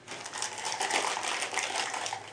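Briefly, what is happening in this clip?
Clear plastic wrapping crinkling as it is handled.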